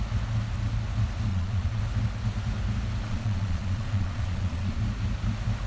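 A motorboat's engine running at a steady speed, a low drone, with a hiss of water and wind over it.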